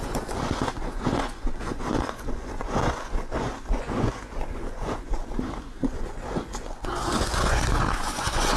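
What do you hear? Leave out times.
Close-miked bites and chewing of squeaky, granular freezer frost ('buckwheat ice').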